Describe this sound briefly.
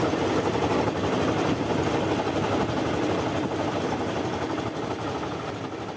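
Outrigger fishing boat's engine running steadily while the boat is under way.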